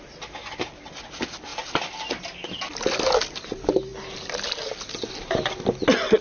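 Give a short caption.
A curved hasiya blade cutting through handfuls of watercress greens over an aluminium basin, a run of crisp cuts and clicks; later, water splashing as the chopped greens are rinsed in the basin.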